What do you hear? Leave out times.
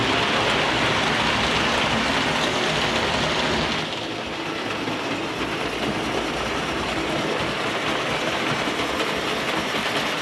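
Märklin H0 model trains running on metal M-track: a steady rattle and clatter of wheels over the pressed-steel track with the hum of the locomotive motors.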